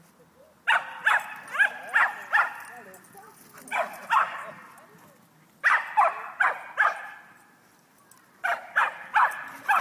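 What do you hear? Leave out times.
Young Schapendoes dogs barking in play.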